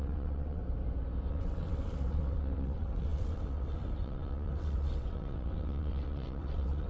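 Steady low rumble of a running vehicle engine with an even hiss over it; a low steady hum in it stops about two and a half seconds in.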